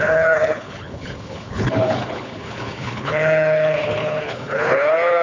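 Karacabey Merino sheep bleating in a lambing barn: four calls, one short near the start, a brief one about one and a half seconds in, a long held one, and a wavering one near the end. A metal door bolt clacks near the start.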